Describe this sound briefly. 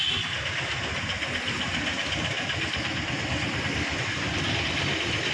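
Roadside street noise: traffic running past and people talking.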